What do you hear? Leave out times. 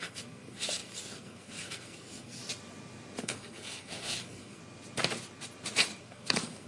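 Sheets of printer paper rustling and crinkling in short, irregular strokes as a kitten paws and scratches at them.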